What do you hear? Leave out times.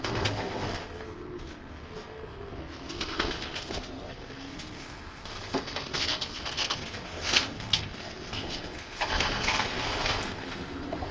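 Racing pigeons cooing continuously, with several short bursts of rustling and wing flutters among them.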